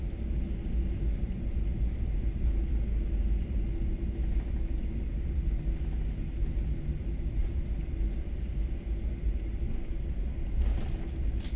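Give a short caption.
Cabin noise of a Boeing 737 jet airliner rolling along the runway after touchdown: a steady low rumble of engines and wheels that eases slightly as the plane slows, with a few brief clicks.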